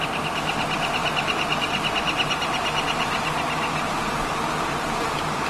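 Honeybees foraging in a flowering almond bush in bloom, making a steady hum. Over it runs a fast trill of high notes that fades out about three and a half seconds in.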